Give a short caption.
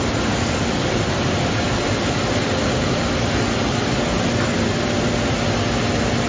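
Automatic tunnel car wash machinery running: a steady, loud mechanical whir with a constant hum underneath.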